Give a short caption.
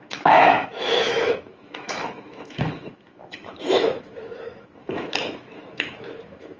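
Close-miked eating by hand: fingers mixing rice and curry on a plate, with chewing, in irregular short bursts.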